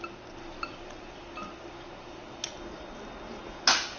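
Eating utensils clinking against dishes during a meal: a few light ticks, a sharper click, then a louder clink near the end.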